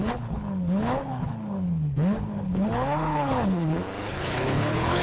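An engine revving hard in repeated up-and-down blips, then one long climbing rev in the last couple of seconds.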